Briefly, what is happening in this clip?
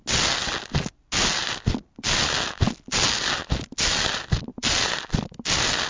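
Slime being squished and pressed by hand: first a soft wet squishing.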